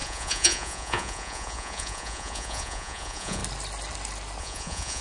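Boneless chicken pieces sizzling steadily in a thin sauce in a nonstick frying pan. A few light clicks come between about half a second and a second in.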